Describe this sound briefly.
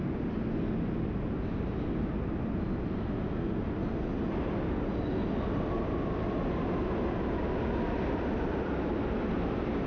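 Steady loud rumble of subway trains running through an underground station.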